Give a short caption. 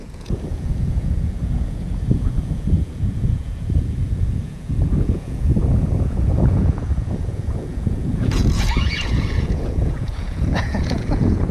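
Gusty wind buffeting the microphone, rising and falling throughout.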